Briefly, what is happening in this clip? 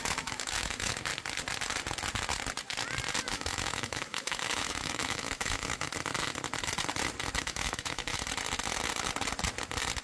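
A long string of firecrackers going off on pavement.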